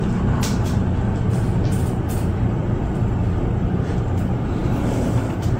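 Steady low background rumble with a few faint clicks.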